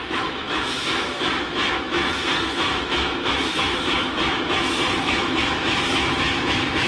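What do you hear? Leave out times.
Steam locomotive working hard under way, its exhaust chuffing in regular beats that quicken as it gathers speed until they run together into a near-continuous rush.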